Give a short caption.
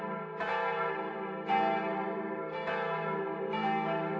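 Church bells cast in 1951 by the Otto foundry of Hemelingen, swinging under electric ringing and heard close up inside the bell tower.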